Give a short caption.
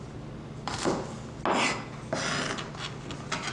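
Small broad-axe-shaped kitchen cleaver chopping vegetables on a wooden cutting board.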